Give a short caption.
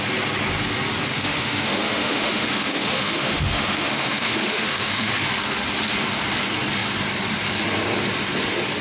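N gauge model train running on the track: a steady hissing whir of the small motor and wheels on the rails, swelling and fading a little as it passes.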